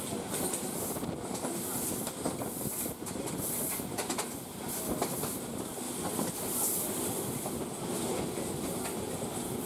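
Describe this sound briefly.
Suburban electric local train running at speed, heard from an open door of the coach: steady rumble of wheels on rail with clickety-clack over the rail joints and wind rush.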